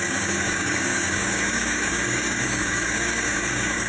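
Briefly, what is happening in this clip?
Electric mixer grinder running, its steel jar blending wheat flour, egg and water into dosa batter.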